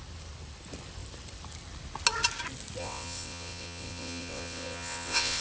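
Hot oil sizzling as small breaded fish fry in a cast-iron skillet over a wood fire: a steady crackling hiss. Two sharp clicks come about one and a half and four and a half seconds in.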